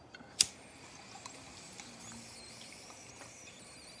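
A single sharp click about half a second in, a lighter being struck, followed by only faint low sound.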